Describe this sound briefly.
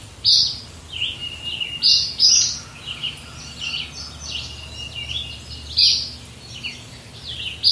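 Several wild birds singing and calling in a morning chorus.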